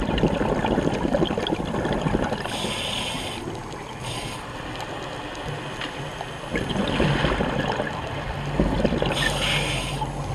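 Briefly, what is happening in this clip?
Scuba diver breathing through a regulator underwater.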